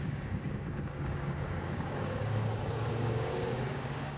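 BMW M5 Touring (E61) 5.0-litre V10 engine running at high revs as the car drifts in circles, swelling a little louder and higher about two seconds in.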